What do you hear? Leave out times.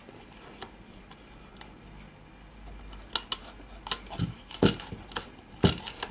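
Recoil starter of a KF340 engine being turned and handled by hand.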